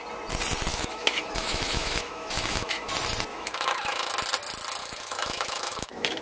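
Steel rod scraping and rubbing against the steel pins of a homemade hand-operated bending jig as it is worked and bent, in irregular bursts, followed by a few light metal clicks near the end.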